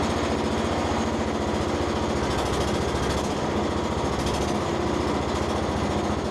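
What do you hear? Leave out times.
Small engine of a Terramite compact backhoe running steadily while its hydraulic controls are worked to raise and lower the bucket.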